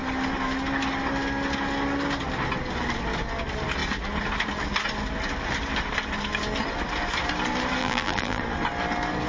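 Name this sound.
rally car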